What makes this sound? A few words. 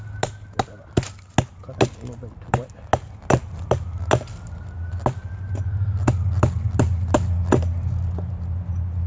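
wood chopping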